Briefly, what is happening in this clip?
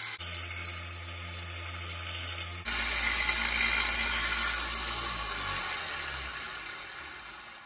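Small belt grinder running steadily with a Damascus steel knife blade pressed against the belt, throwing sparks.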